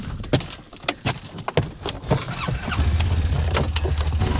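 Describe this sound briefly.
Footsteps and knocks as someone climbs into a Honda side-by-side UTV.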